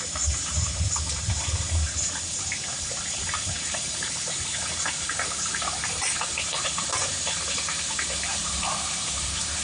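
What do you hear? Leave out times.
Mathri dough pieces deep-frying in oil in a steel kadai on low heat: a soft, steady sizzle and bubbling. A few sharp clicks of a metal spatula against the pan stand out above it.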